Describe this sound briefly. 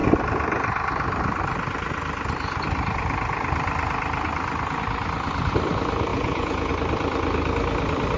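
Diesel tractor engines idling steadily at close range, with a few brief knocks.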